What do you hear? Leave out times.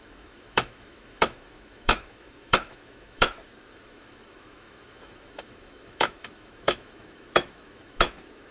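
Hand hammer striking a red-hot steel bar on an anvil while forging a tent peg.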